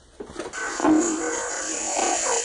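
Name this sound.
recorder hiss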